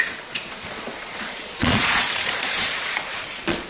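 Large cardboard retail box being turned over by hand and set down on a table: faint rustling and sliding, one sharp knock a little under two seconds in, and a lighter tap near the end.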